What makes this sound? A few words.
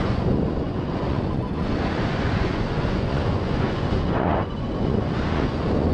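wind noise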